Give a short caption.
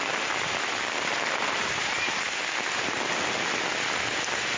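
Steady rain falling on coconut palms and wet ground.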